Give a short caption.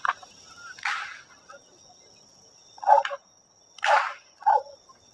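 Carnival whips (fwèt) cracking in the distance: about nine short, sharp cracks at irregular intervals, some coming in quick pairs.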